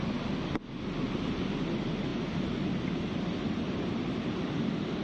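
Semeru lahar (volcanic mudflow) rushing through a narrow rocky gorge: a loud, steady rush of churning water and debris. The sound cuts out for an instant about half a second in, then carries on.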